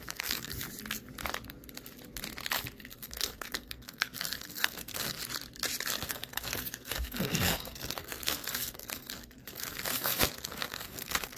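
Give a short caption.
Foil wrapper of a Topps Gallery baseball card pack being torn open and crumpled in the hands: a dense, irregular crinkling crackle throughout.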